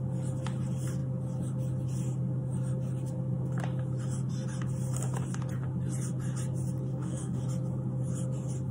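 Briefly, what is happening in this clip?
Pen drawing on a sheet of folded paper: many short, scratchy strokes scattered throughout, over a steady low hum.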